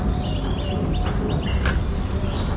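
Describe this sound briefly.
A few sharp taps and clicks from a snakehead fish being cut on a boti blade and its pieces set into a steel bowl.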